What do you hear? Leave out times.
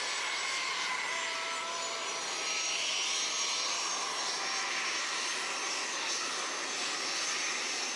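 Piston aircraft engines running steadily, a dense, even drone with faint thin tones drifting slightly in pitch.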